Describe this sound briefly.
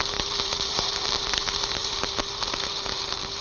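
Stick (SMAW) welding arc from a 7018 electrode laying the final cap bead on half-inch steel plate.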